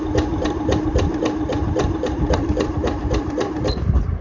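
Button-operated electric sewing machine sewing a zig-zag stitch at medium speed. The needle clicks about five times a second over a steady motor hum. The machine stops about four seconds in.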